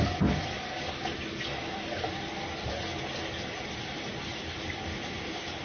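Tap water running steadily into a bathroom sink, after two sharp knocks in quick succession right at the start.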